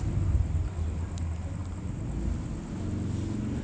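A pause between speech holding a low, steady rumble of background noise, with a faint steady high tone and a single faint tick.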